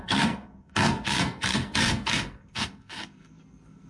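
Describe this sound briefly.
Small cordless impact driver run in about ten quick, short bursts, backing out a rust-seized door hinge screw that has just broken loose.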